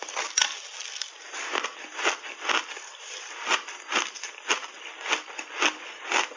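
Crunchy block ice coated in purple, being bitten and chewed close to the microphone: a steady run of sharp crunches, about two a second.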